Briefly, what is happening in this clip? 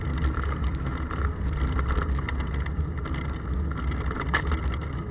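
Wind and road rumble picked up by an action camera in its case on bicycle handlebars while riding.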